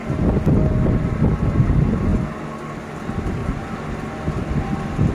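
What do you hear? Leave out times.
Moving air from an electric fan buffeting the phone's microphone in an irregular low rumble, over a steady motor hum.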